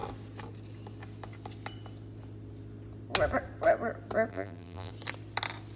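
Small plastic toys being handled and set down on a stone countertop, giving scattered light clicks and taps, with a child's voice murmuring briefly about halfway through.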